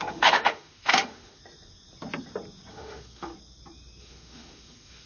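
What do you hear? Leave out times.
Steady high insect drone with scattered light clicks and knocks.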